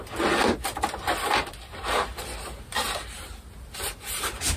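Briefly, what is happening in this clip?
Foam RC jet wing being worked onto the fuselage by hand.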